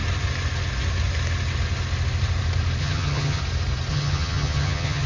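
Tractor engine and the straw reaper it drives running steadily in a low, even drone.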